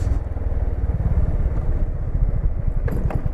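A motorcycle engine running under way at a steady pace, heard close up as an even low, fast pulsing beat.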